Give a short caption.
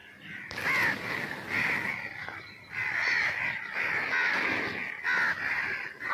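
A flock of crows cawing, with many calls overlapping.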